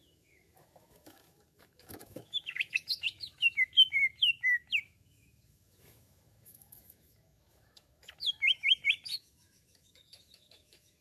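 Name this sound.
leafbird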